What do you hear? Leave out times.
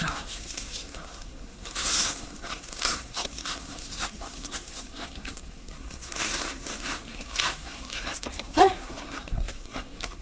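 Close-miked biting and chewing of a crisp breaded, deep-fried stick: repeated crunching crackles as the crust breaks, with wet chewing between bites.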